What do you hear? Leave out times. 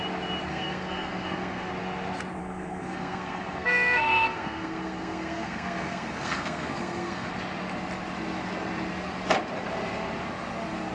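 Diesel engines of Volvo excavators and tipper trucks running steadily on an earthworks site.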